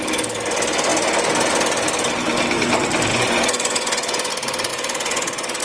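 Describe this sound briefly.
Excalibur scroll saw running, its thin blade stroking up and down rapidly as it cuts through a board held down on the table: a steady, fast mechanical rattle with a constant hum underneath.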